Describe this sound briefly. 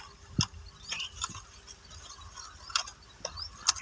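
Hand pruning secateurs snipping the stems of a young guava plant.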